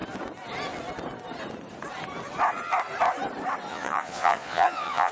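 A dog barking at a flyball race, a quick run of about six short, sharp barks in the second half, over general crowd chatter.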